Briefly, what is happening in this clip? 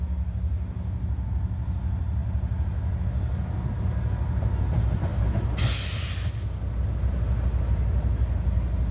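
Diesel locomotives of a CSX freight, including an EMD GP40-2, rumble past with rail and wheel noise.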